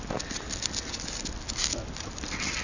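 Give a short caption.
Small wood fire crackling, with scattered faint, irregular clicks and pops.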